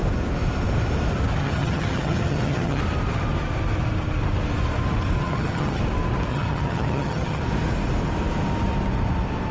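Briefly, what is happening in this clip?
Sur-Ron electric dirt bike riding, its electric motor whining in a pitch that slowly rises and falls with speed, over a steady rumble of wind and road noise.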